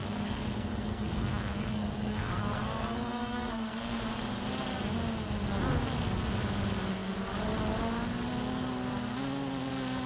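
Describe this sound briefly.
Multirotor drone's motors and propellers buzzing in flight, their pitch wavering up and down as the drone manoeuvres.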